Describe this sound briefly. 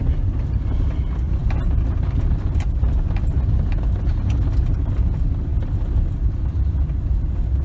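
Steady low road and engine rumble inside a vehicle's cab as it drives along a dirt track, with scattered light clicks and rattles throughout.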